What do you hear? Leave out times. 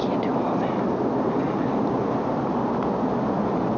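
Steady hiss of woodland background noise, with a few faint short clicks and rustles scattered through it.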